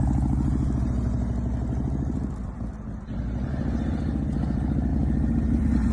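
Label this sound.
motorcycle engine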